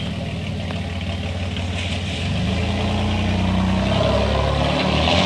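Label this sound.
truck exhaust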